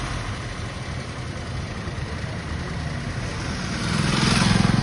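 Maruti WagonR petrol/CNG car engine idling, with a louder stretch for about a second near the end. The engine is still running on petrol while the factory CNG kit waits to switch over to gas after a broken sensor wire was repaired.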